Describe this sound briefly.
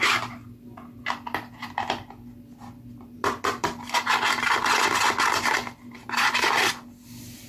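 Small hard-plastic toy accessories being handled and set down on a table: scattered light clicks and taps, with a few longer stretches of scratchy rustling. A faint steady hum sits underneath.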